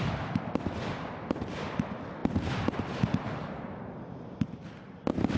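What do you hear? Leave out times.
Consumer aerial fireworks going off in a rapid run of sharp launches and bursts, each trailing off.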